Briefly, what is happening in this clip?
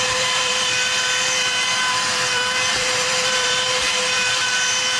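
Makita compact trim router running continuously while routing a bowtie (Dutchman) inlay recess in wood along a template.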